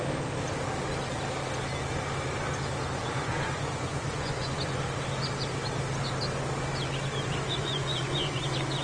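Distant BNSF diesel locomotives (GE Evolution and Dash 9 units) working a heavy double-stack freight train uphill, heard as a steady low drone. From about two and a half seconds in, small birds chirp repeatedly in quick, short notes, more densely near the end.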